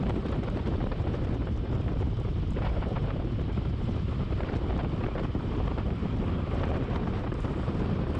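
Wind buffeting the microphone: a loud, steady, low rumbling noise with no distinct events.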